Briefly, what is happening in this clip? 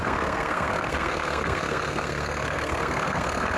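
Wind buffeting a phone's microphone: a loud rushing rumble with several brief gusts.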